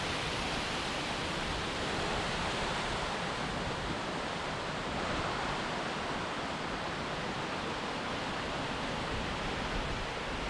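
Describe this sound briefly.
The stream at the top of Wairere Falls rushing and cascading over rock slabs: a steady, full rush of water.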